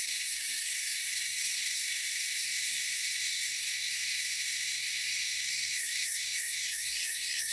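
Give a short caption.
A cicada singing a loud, shrill, high-pitched buzz.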